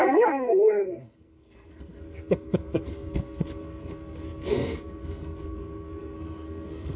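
A husky gives a short, loud vocal 'talking' sound that bends up and down in pitch at the start. After a brief break there is a steady hum, with scattered sharp clicks and a short rustle about four and a half seconds in.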